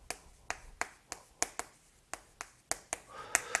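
Chalk tapping on a blackboard as characters are written: about a dozen sharp, irregularly spaced taps.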